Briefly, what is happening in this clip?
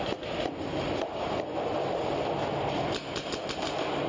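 Paintball markers firing in an underground rock cave.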